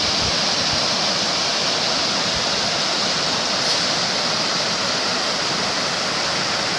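Steady rushing of a mountain river over its stony bed.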